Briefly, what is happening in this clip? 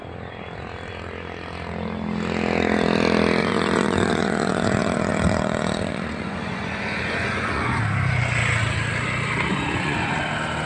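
A few faint bird chirps over a low background hum.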